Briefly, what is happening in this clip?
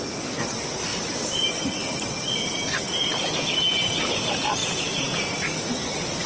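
Outdoor ambience of insects, crickets or cicadas, droning in a steady high tone over a steady hiss.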